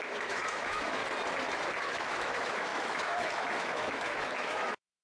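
Stadium crowd at a rugby league match applauding and cheering, a dense wash of clapping that cuts off suddenly near the end.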